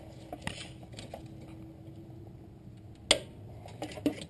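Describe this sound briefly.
Metal clinks of a wrench being worked on the alternator adjuster's 12 mm lock nut to break it loose.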